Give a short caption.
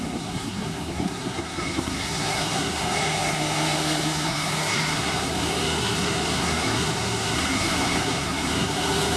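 Kubota D1105 three-cylinder diesel engine of a Jacobsen LF1880 fairway mower running steadily as the mower is driven across a field.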